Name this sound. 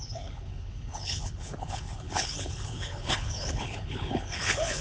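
bird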